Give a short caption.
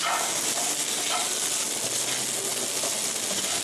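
Garlic fried rice sizzling with a steady hiss in a hot nonstick frying pan as it is stir-fried.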